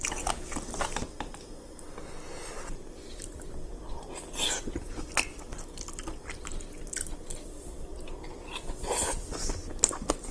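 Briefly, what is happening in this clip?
Close-miked chewing and biting of a mouthful of food.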